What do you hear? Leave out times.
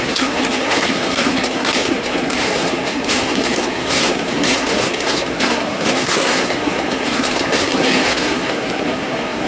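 Plastic bags crinkling and rustling as they are handled and opened.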